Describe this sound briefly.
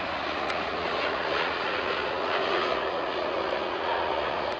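Boeing 787-9 Dreamliner's GE GEnx-1B turbofan engines on final approach to land, gear down.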